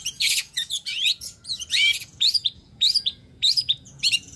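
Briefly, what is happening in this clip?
Long-tailed shrike singing loudly.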